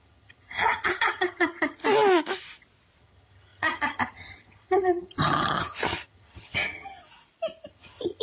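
Infant laughing: several runs of quick, high-pitched pulsing chuckles, about five or six a second, with a loud breathy burst about halfway through.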